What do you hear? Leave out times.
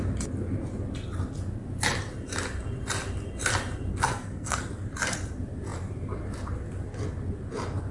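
Close-miked chewing with crisp crunches of raw greens.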